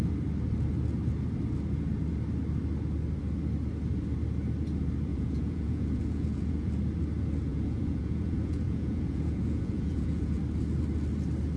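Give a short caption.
Steady low rumble inside the cabin of a Boeing 737-800 in its climb after takeoff: CFM56-7B engine and airflow noise heard at a window seat beside the wing.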